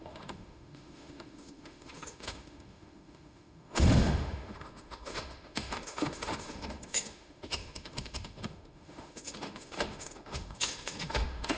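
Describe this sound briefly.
SIEGENIA hinged-door handle and multipoint lock being worked on an aluminium glass door.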